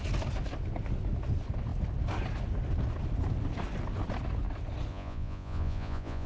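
Hardtail mountain bike clattering and thudding as it rides down over roots and rough dirt, with many short knocks over a constant low rumble.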